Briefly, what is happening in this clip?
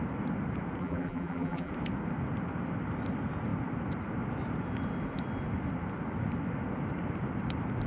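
Steady rushing outdoor background noise, with faint scattered ticks from a hook pick working the pins of an old Yale padlock.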